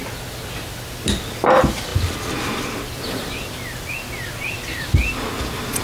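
Metal clicks and knocks from the aluminium carburetors being handled and set down on a bench: a sharp click about a second in, a louder knock just after it, and a dull thump near the end.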